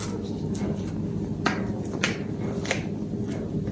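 A small ripe banana being peeled by hand, the skin pulled back in strips: a few faint soft tearing clicks over a low steady room hum.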